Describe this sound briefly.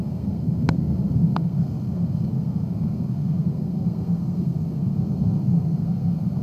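Holden Commodore heard from inside the cabin.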